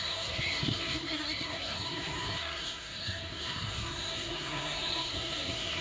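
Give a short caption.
Nitro engine and rotors of a TSA Infusion 600N Pro RC helicopter in flight.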